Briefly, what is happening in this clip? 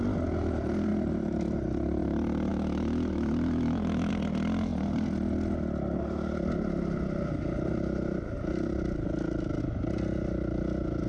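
Dirt bike engine running hard, its pitch rising and falling again and again as the throttle is worked and the gears change.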